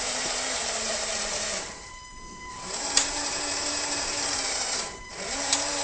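Small LEGO Powered Up electric motor whirring through its gearing as it drives a semaphore signal arm, set going from a phone app. It runs three times, each run cut by a short pause, and gives a sharp click about three seconds in and again near six seconds.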